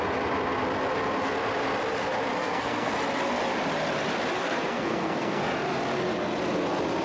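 Engines of several dirt-track race trucks running hard together around an oval, their overlapping engine notes forming a loud, steady drone.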